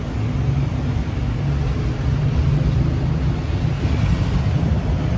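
Road traffic: cars passing close by on a city street, a steady low rumble of engines and tyres.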